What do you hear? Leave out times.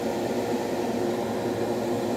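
Airbrush spraying paint, a hiss of compressed air that comes in stretches.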